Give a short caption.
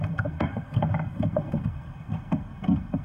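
Irregular clicks and knocks of a replacement power-seat motor being handled and fitted into the seat frame by hand.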